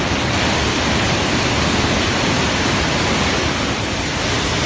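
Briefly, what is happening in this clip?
Ryuzu Falls, a waterfall cascading over rocks into a pool, rushing loudly and steadily.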